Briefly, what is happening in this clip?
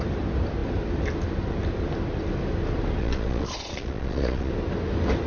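Steady hiss of heavy rain, with small wet clicks and smacks of rice and fish being eaten by hand close to the microphone.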